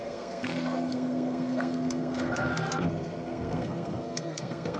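A boat motor's steady hum, with a stronger tone that comes in under a second in and holds for about two seconds, then a few light clicks and knocks.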